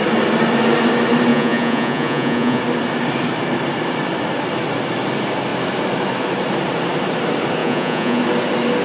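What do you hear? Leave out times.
Avanti West Coast Class 390 Pendolino electric multiple unit running slowly past the platform.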